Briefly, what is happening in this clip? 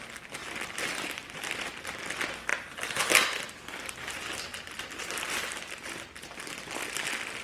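Plastic mailer bag and the plastic wrapping of towel packs crinkling and rustling as hands open and handle them, uneven throughout.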